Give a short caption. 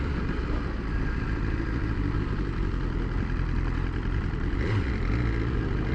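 BMW S1000R's inline-four engine running at a low, steady speed.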